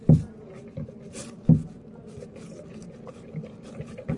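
Wooden craft stick stirring wet glue-and-borax slime in a plastic bowl: a run of small wet clicks, with two louder knocks against the bowl, one just after the start and one a little under two seconds in.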